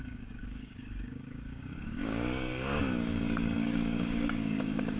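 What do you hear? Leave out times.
A pit bike's YX single-cylinder four-stroke engine running under way off-road, its pitch rising and falling with the throttle.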